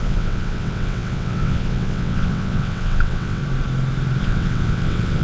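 Small motorcycle engine running steadily at low speed, a low even hum.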